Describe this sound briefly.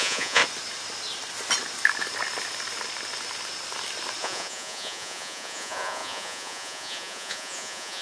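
Outdoor rural ambience.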